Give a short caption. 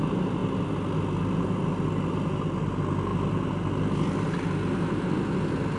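JCB 3DX backhoe loader's diesel engine running steadily as the machine works in deep mud, with a few short clanks.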